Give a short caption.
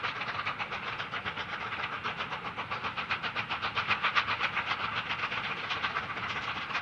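Two QJ-class 2-10-2 steam locomotives double-heading a train, their exhaust beats chuffing rapidly and steadily.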